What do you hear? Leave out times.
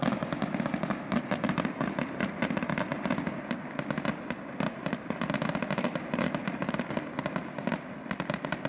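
Fireworks going off in a dense barrage: a rapid, continuous run of small bangs and crackles.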